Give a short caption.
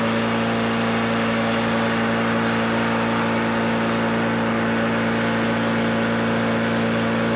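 Portable fire pump (PFPN 10-1000) running under load.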